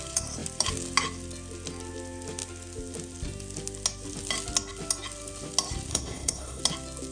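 Vegetables sizzling as they are stir-fried in a little oil, with a spatula clicking and scraping against the pan several times a second.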